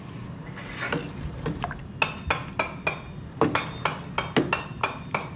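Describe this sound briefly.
Metal ladle clinking and knocking against the sides of a stainless steel pot while stirring hotpot broth.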